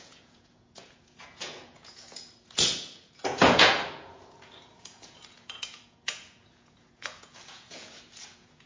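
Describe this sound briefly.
Hand tools and metal parts being handled on a workbench.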